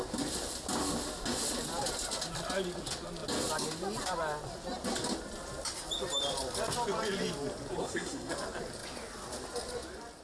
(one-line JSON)
{"title": "Imbisswagen, Markt Große Bergstraße. - Große Bergstraße/Möbelhaus Moorfleet", "date": "2009-10-31 13:00:00", "description": "Imbisswagen/Markt Große Bergstraße", "latitude": "53.55", "longitude": "9.94", "altitude": "28", "timezone": "Europe/Berlin"}